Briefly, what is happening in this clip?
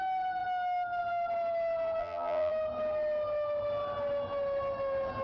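Fire engine siren wailing.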